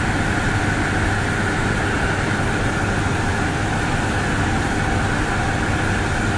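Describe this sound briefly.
Loud, steady machinery noise of a pumped-storage hydroelectric plant's running turbine-generator units: a deep hum under an even rushing.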